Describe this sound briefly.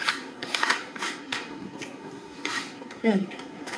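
Close-miked eating: a run of short, crisp, irregular clicks and crunches from chewing and from a plastic fork picking at food in a plastic takeout container.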